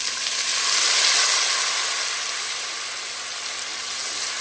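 Hot oil and browned onions sizzling loudly as a little water hits the pan, the hiss swelling about a second in and then easing off while a silicone spatula stirs.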